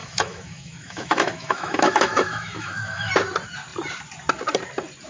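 Hands setting pak choi into a plastic tray: a series of sharp clicks and knocks of the tray with the rustle of the leaves, busiest around one and a half seconds in.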